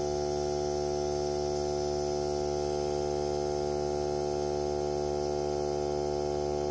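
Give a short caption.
Hart 20-volt cordless 2-gallon air compressor running steadily while inflating a tire.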